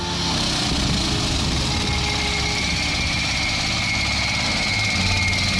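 A motor vehicle engine running steadily, with a steady high whine over the low rumble.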